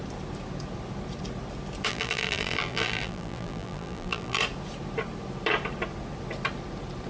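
Small plastic LEGO Technic parts clicking and clattering on a hard tabletop as they are handled, set down and pushed together. There is a quick cluster of clicks about two seconds in, then a few separate single clicks.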